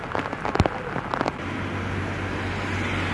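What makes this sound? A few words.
rain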